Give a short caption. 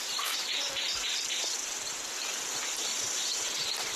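Steady high-pitched chirring of an insect chorus in the wild, with a few sharp clicks and cracks standing out.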